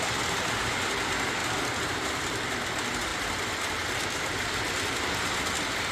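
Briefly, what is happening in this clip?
Lionel O-27 Alco diesel model train running on three-rail track: a steady whir and rumble of the motor and wheels that swells and fades a little as it circles.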